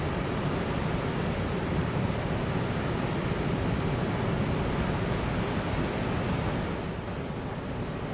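Steady roar of heavy surf breaking, easing slightly about six and a half seconds in.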